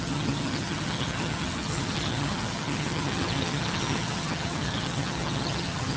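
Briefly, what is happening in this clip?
Outdoor ambience under a stormy sky: faint bird chirps now and then over a steady low hum and background noise.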